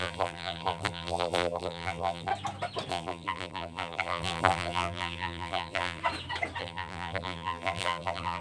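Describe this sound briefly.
Domestic chickens clucking and calling, a steady stream of short calls following each other closely.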